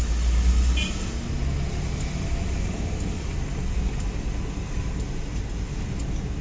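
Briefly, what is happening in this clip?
Low, steady rumble of a car's engine and tyres heard from inside the cabin while driving in slow city traffic.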